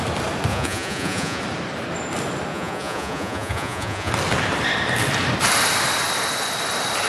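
Echoing sports-hall din of indoor futsal play: a steady noisy wash with a few sharp knocks of the ball being kicked, the loudest about half a second in.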